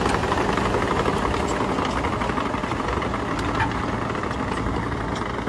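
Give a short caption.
Crawler tractor's diesel engine running steadily under load while pulling a disc harrow through cloddy soil, slowly growing fainter as it moves away.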